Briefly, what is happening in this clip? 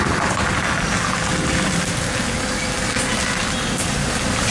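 Small hatchback car, a Hyundai Eon, driving slowly up a paved driveway with its engine running and pulling to a stop.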